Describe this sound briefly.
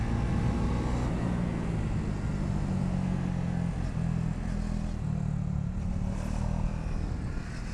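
Triumph Speed 400's single-cylinder engine running under way, its note rising and falling as the throttle opens and closes.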